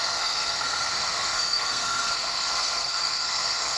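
Philips SpeedPro Max Aqua cordless stick vacuum running steadily, a high motor whine over a rush of air, as it vacuums a tiled floor.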